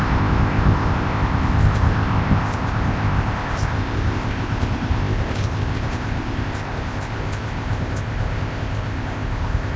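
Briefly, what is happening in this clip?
Steady outdoor background rush with a low rumble underneath, and brief faint high chirps scattered through it.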